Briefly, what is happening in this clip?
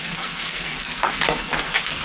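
Steak and vegetables sizzling on the hot griddle plate of a gas grill, a steady hiss.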